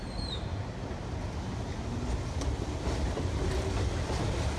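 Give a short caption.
New York City subway train running on elevated track: a steady rumble with the clickety-clack of wheels over rail joints.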